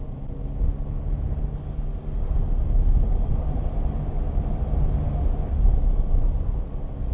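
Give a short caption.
Yamaha Tracer 9 GT's three-cylinder engine running on the road under heavy wind rumble on the microphone. Its note changes pitch a few times as the revs rise and fall.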